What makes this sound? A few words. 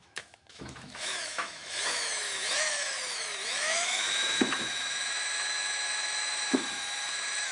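power tool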